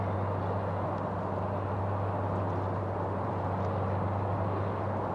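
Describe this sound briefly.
Steady outdoor background noise with a constant low hum underneath and a few faint short chirps.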